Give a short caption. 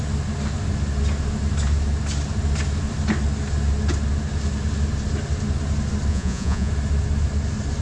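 A steady low machine hum, with a few faint clicks and knocks of handling over it.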